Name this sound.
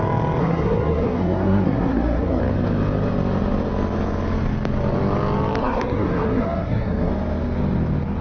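motorcycle engine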